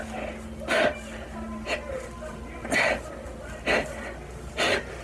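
A man's sharp, hard breaths through the mouth, about one a second, in time with the strain of lifting a dumbbell.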